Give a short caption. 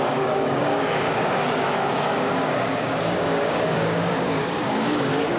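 Semi-late model dirt race cars with V8 engines running at racing speed around a dirt oval, loud and continuous.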